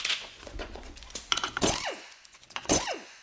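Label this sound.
impact wrench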